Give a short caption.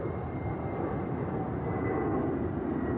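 A steady low rumble of outdoor background noise.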